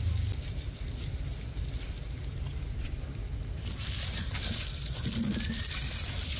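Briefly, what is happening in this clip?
Irregular rustling and crinkling.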